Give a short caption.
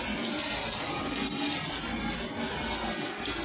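Egg-coated eggplants frying in hot oil in a pan.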